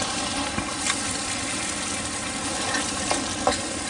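Freshly added chopped tomatoes sizzling steadily in a frying pan of onion and peppers in oil, with a few light knocks of a wooden spoon against the pan as they are stirred in.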